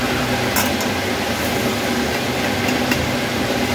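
Steady low background hum with a few faint, light clicks and taps as sliced onion and garlic are tipped from a steel plate into a small steel jar.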